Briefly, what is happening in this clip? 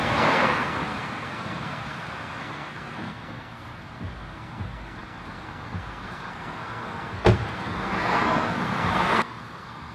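Street sound of cars on a rain-wet road: a steady low hum with faint clicks.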